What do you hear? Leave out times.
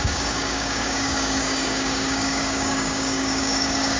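Bench grinder with a wire wheel running steadily, an aluminium piston held against the wheel to clean it: a steady motor hum under a dense, even scrubbing hiss.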